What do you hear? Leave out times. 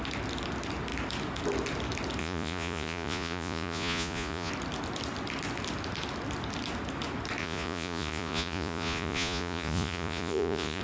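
Rain falling.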